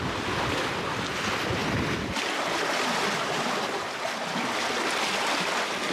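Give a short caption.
Water rushing and splashing along the hull of a sailboat under sail, with wind buffeting the microphone.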